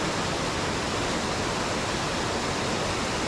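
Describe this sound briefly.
Steady rush of the Housatonic River pouring over a low dam and churning white through the rocks below, an even, unbroken roar of falling water.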